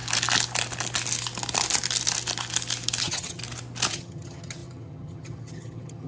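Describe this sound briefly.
Foil wrapper of a baseball trading card pack being torn open and crinkled by hand.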